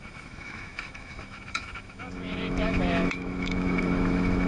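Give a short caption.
Indistinct talking and a few sharp knocks.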